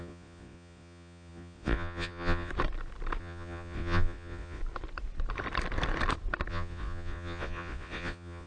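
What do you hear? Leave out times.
Key deer nosing at a camera on the ground, heard from the camera itself: irregular knocks, rubbing and scuffing against the camera housing.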